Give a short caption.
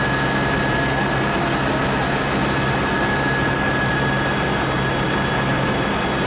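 Cabin noise of a Eurocopter AS350B Ecureuil helicopter in flight: a steady high turbine whine over a low rotor and engine drone, heard from inside the cockpit.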